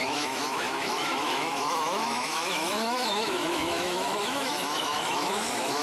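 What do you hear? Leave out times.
A pack of 1:5-scale petrol RC cars racing, their small two-stroke engines revving and overlapping, each rising and falling in pitch continuously as the cars accelerate and brake around the track.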